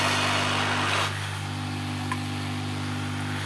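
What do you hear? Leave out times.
Hot-air gun blowing steadily with a constant low hum and a rush of air, melting a hot-glue stick.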